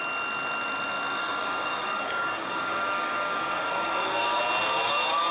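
PWM-driven DC motor whining steadily at its switching frequency of about 1.4 kHz, with higher overtones of the same note. A little past four seconds a second set of lower tones rises and then levels off as the motor speeds up.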